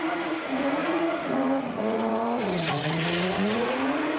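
BMW E30 doing donuts, its engine revving hard as the rear tyres spin and squeal. The revs are held high, fall in steps to a low dip about three seconds in, then climb steadily back up.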